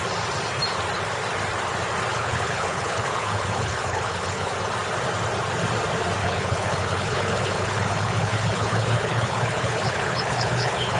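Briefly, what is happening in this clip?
Water pouring down a boulder water feature in a steady splashing rush, over a steady rumble of road traffic and vehicle engines.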